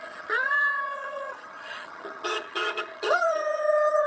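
Two long, high-pitched cheering calls, each rising at the start and then held, from people greeting a passing car parade. Between them comes a quick run of three or four short car-horn toots.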